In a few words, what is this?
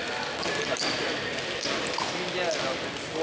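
dodgeball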